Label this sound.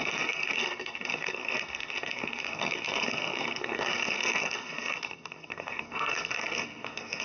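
chip bag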